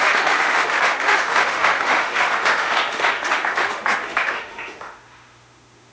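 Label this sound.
applause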